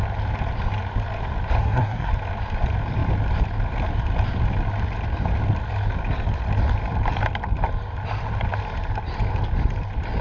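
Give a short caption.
Steady wind buffeting and rumble on a bike-mounted action camera's microphone as the bicycle climbs a paved mountain road.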